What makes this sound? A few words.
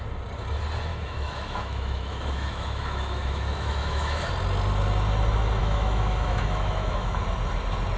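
boat engine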